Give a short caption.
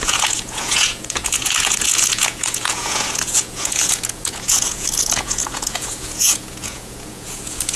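Knife packaging being opened by hand: irregular rustling, crinkling and tearing of wrapping, with scattered sharp clicks and taps, coming in several spells with short lulls between them.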